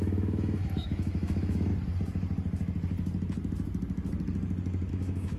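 Yamaha R15 V3's single-cylinder engine idling with a steady, rapid putter, a little softer from about one and a half seconds in.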